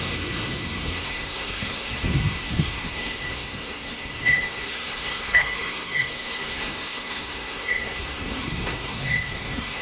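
Electric 1/12-scale on-road RC race cars running laps, their motors giving a high whine that rises and falls as they speed up, brake and pass. Short high beeps sound several times.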